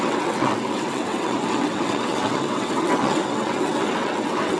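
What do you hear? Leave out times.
Hand-held gas torch burning with a steady rushing hiss as its flame plays over shaving foam, with a few faint crackles.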